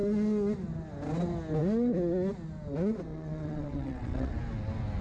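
Motocross dirt bike engine at high revs, held steady for under a second, then chopped off and revved back up in two quick rises, settling to lower, uneven revs near the end.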